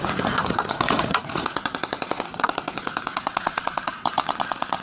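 Paintball markers firing: a few single shots, then two long strings of rapid fire at about ten shots a second, with a short break between them.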